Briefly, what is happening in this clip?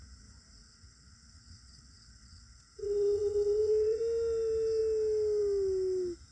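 A quiet stretch.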